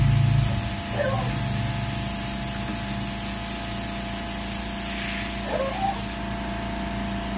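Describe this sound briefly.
Air spray gun hissing as it lays a light mist coat of epoxy primer on a motorcycle fairing, the airflow stopping and starting several times as the trigger is released and pulled again. A steady low hum runs underneath.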